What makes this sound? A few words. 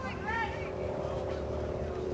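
voices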